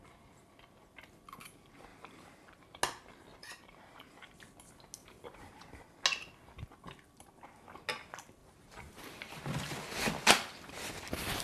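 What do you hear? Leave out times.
A metal fork clinking now and then against a stainless steel frying pan as pasta is eaten from it, with some chewing.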